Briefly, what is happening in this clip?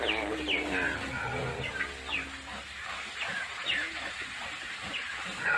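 Farmyard bird and livestock calls: many short high chirps repeating throughout, mixed with lower animal calls.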